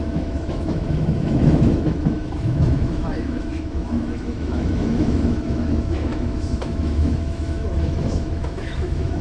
Pearse Station, Dublin, Co. Dublin, Irland - Dart
Waiting for the night's "Dart" train out to Dalkey to arrive. The sound of machines in motion is beautiful.